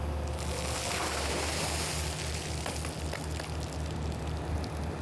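A bucketful of water pouring from an excavator bucket and splashing onto the gravel and the drive, over the steady low drone of the excavator's engine running. A few sharp clicks follow about three seconds in.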